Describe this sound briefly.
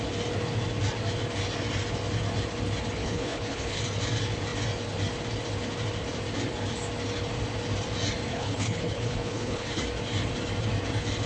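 Steady hum of reef-aquarium equipment such as pumps, with a constant low drone and a higher steady tone, under a haze of faint irregular clicks and crackles.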